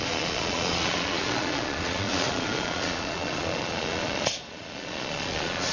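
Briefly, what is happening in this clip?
Injection molding machine running with a steady mechanical drone and a few faint steady tones.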